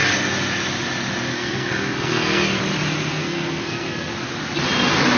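Road traffic: a motor vehicle's engine running past, its note shifting in pitch over a steady traffic hiss. About four and a half seconds in, women's voices and laughter start over it.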